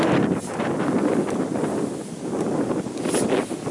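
Wind buffeting a handheld camera's microphone, with a few short crackles of rustling as the camera moves low over grass and fallen leaves.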